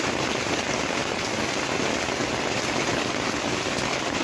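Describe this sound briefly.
Steady rain falling on a plastic tarpaulin shelter and the surrounding forest, with water streaming off the tarp's edge.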